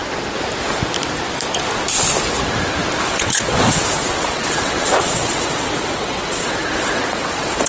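Scattered sharp clicks and short rustles from an angler moving and handling his fishing gear, over a steady hiss.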